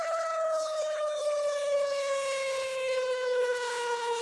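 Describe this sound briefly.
Federal Signal 2001-DC electromechanical siren sounding the noon signal.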